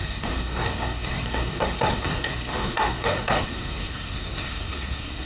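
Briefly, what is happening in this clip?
Spatula scraping and tapping against a nonstick frying pan as egg and bell pepper are scrambled, in many irregular clicks, over a faint sizzle of frying in oil.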